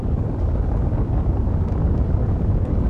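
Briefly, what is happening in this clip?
Log fire burning: a steady low rush with faint scattered crackles.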